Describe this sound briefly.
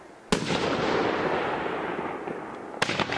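A 500 g consumer fireworks cake firing its shells one after another.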